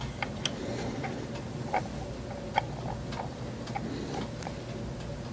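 Irregular light metal clicks and taps of small parts being handled and fitted on a model five-cylinder radial engine, with a few sharper knocks in the first half. A faint steady hum runs underneath.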